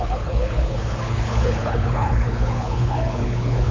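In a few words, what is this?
vehicle engine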